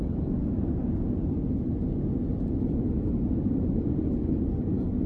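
Steady low rumble inside an airliner cabin as it rolls down the runway after touchdown: engine and wheel noise of the landing rollout, with no clear tones or breaks.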